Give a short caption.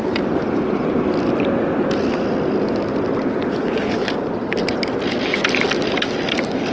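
Steady low rush of river water and wind on the microphone.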